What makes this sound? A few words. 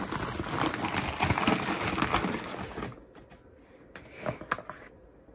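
packaging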